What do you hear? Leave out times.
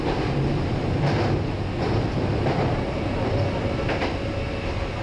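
Nose Electric Railway 1700-series electric train running along the line, heard from the front of the car.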